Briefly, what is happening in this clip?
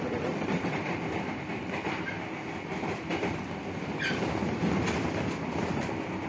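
Running noise heard from inside a JR 205 series motor car (MoHa 205-277) under way: traction motors and gearing humming over the rumble of steel wheels, with wheels clicking over rail joints.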